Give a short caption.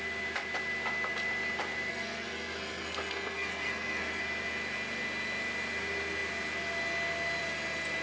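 Bobcat 320 mini excavator's diesel engine running steadily while it digs, with scattered knocks and scrapes from the bucket working the soil and turf.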